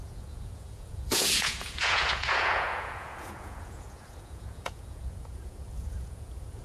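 A single suppressed shot from a Springfield M1A in .308 Winchester fitted with an AAC SDN-6 suppressor, about one and a half seconds in, followed by a fading rolling echo across the range. A single sharp click comes a few seconds later.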